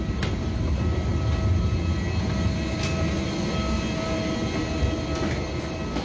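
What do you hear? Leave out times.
Steady low rumble of a parked airliner and the machinery around it while passengers get off.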